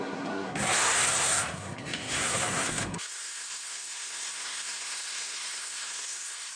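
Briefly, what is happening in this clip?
Short cuts of shop work on a sheet of diamond plate.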